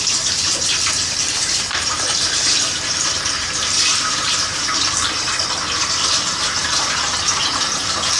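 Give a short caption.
Diesel fuel poured slowly from a glass jug into a Racor fuel filter funnel and running through into a glass flask below, a steady trickling pour with a few small clicks; the funnel holds back any water as the fuel passes.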